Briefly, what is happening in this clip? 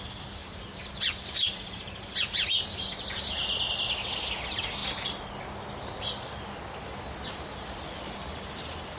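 Songbirds singing and chirping, several calls overlapping: short chirps and quick trills coming and going over a faint steady background hiss.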